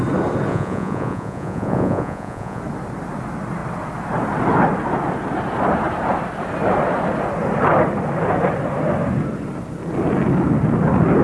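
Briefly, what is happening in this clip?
Jet engines of an SR-71 Blackbird at takeoff power as it rolls and lifts off.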